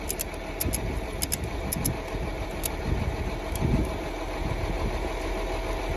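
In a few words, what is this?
ratchet strap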